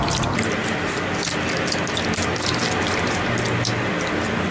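A spoon stirring raw prawns in a thin, watery spice mix in a non-stick pot: light, scattered clicks and scrapes of the spoon against the pot over a steady low background noise.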